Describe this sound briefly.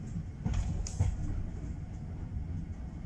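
Inside a heritage railway carriage on the move: the steady low rumble of the coach running along the track, with a few sharp clicks and knocks from the wheels and bodywork.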